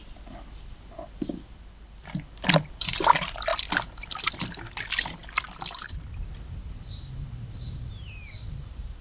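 Water splashing and pouring in a burst of about three and a half seconds, then a low steady rumble. In the last few seconds a small bird chirps repeatedly, about twice a second.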